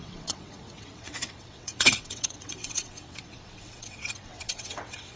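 A metal PCB holder and a phone motherboard being handled on a workbench: a string of light metallic clinks and taps, the loudest about two seconds in.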